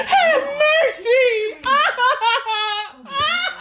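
A high-pitched voice wailing and shrieking in a string of drawn-out cries whose pitch wavers up and down, loud and broken by short gaps.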